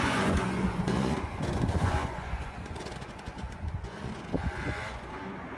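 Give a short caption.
Gilera Runner 180 scooter engine revving.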